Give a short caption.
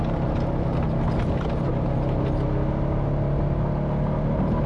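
Honda FourTrax Foreman ATV engine running steadily at trail speed.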